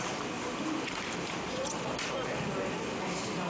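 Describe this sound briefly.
Indistinct chatter of several people talking at once, with a few light knocks and clicks.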